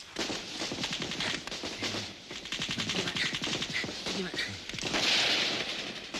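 Rapid automatic gunfire in a film battle scene: dense strings of shots without a break. A louder burst of noise comes about five seconds in.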